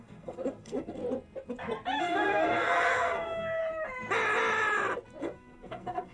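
Chickens clucking in short calls, then a rooster crows one long cock-a-doodle-doo about two seconds in, the loudest sound, before the clucking goes on near the end.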